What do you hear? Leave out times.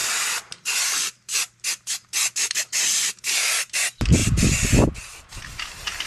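Aerosol spray-paint can spraying in a quick series of short hisses.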